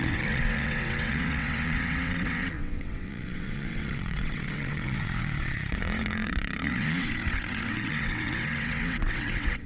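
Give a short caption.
Off-road dirt bike engine revving up and down over and over as the rider accelerates, backs off and shifts, with scattered sharp knocks and clatter.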